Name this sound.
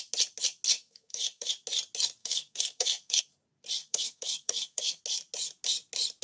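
file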